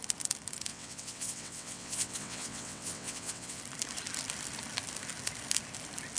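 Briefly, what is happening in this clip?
Brush fire of dry evergreen branches and boughs burning, crackling steadily with many sharp irregular snaps and pops over a faint hiss.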